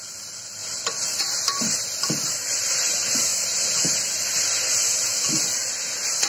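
Onions and ginger-garlic paste frying in oil in a pressure cooker, with a steady sizzle, while a metal ladle stirs them, scraping and clicking irregularly against the pot.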